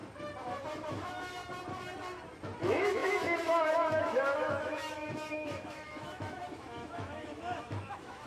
Soundscapes > Urban
India Bride (corteo starting)
Sound recorded in India that explores the loudness produced by human activity, machines and environments on cities such as New Delhi, Mumbay and Varanasi.